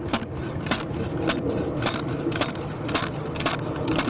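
Precision Cup Cutter's six-pound hammer flicked down repeatedly onto the rubber-washered top of its stainless steel blade, driving the blade into the putting green: a steady run of sharp knocks about twice a second, with fainter clicks between.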